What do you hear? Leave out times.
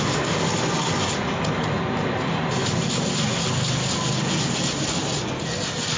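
Gritty rubbing and crunching of crushed mothball powder on a wooden surface, steady with a couple of brief lulls.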